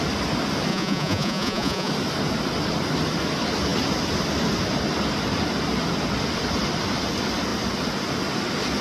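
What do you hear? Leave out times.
Gulf of Mexico surf breaking on a sandy beach: a steady rushing wash with slow, gentle rises and falls in loudness.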